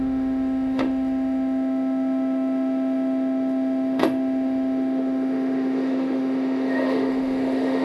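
Steady electrical hum with a stack of overtones, broken by two sharp clicks, one about half a second in and one about three and a half seconds in. A rushing noise grows under the hum over the last few seconds.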